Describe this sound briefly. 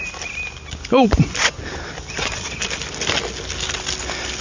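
Off-road wheels rolling and skidding down a rocky dirt trail.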